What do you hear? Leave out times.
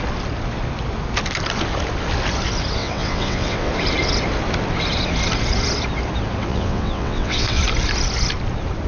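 Steady outdoor wind noise on the microphone over open water, rumbling low down.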